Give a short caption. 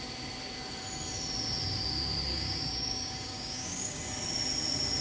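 The spindle of a Southwestern Industries vertical machining center is running its automatic warm-up cycle: a steady high whine over a low machine hum.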